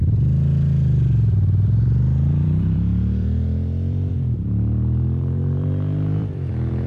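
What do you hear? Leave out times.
1999 Ducati Monster 900S's air-cooled 900 cc L-twin running on its stand through Termignoni exhausts, with a few brief throttle blips.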